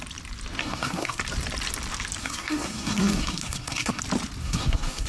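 Water splashing and pouring, with scattered small taps and a low wind rumble on the microphone.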